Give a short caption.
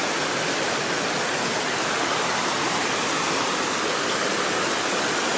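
Mountain stream rushing over rocks and small cascades, a steady, unbroken rush of water.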